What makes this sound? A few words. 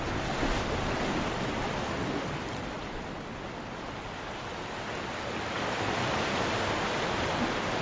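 sea waves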